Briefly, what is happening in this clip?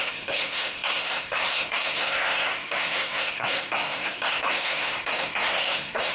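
Chalk writing on a blackboard.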